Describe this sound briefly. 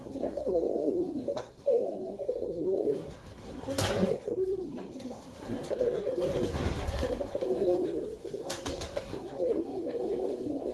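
Several Koros tumbler pigeons cooing without pause, their low calls overlapping. A few short sharp sounds cut in now and then.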